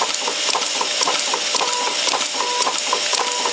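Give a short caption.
Stamping machine for screwdriver bits running: a steady mechanical clatter of rapid clicks, with a hum that switches on and off in short stretches.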